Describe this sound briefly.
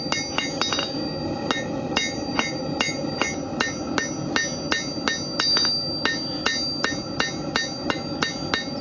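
Hand hammer striking hot steel bar stock on an anvil.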